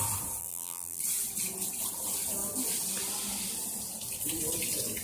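Water spraying steadily from a pedicure chair's handheld sprayer, rinsing a foot over the foot-spa basin: an even running hiss.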